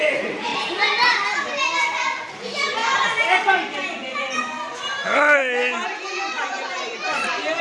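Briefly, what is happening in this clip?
Children shouting and calling out as they play, several young voices overlapping.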